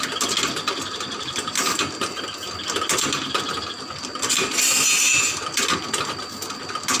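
Sprocket gears of a multi-spit rotisserie turning, clicking and rattling unevenly as the teeth engage. A brief hiss rises about four and a half seconds in.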